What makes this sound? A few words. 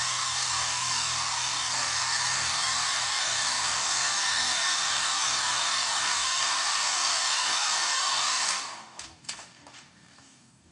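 hair dryer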